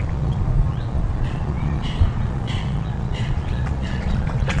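Birds calling, a run of short harsh calls one after another, over a steady low hum.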